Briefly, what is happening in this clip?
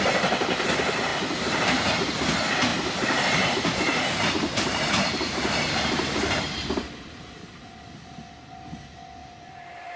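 Long freight container train passing a level crossing at speed.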